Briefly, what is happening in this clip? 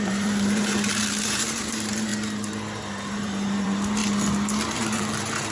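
Vacuum cleaner running with a steady motor hum.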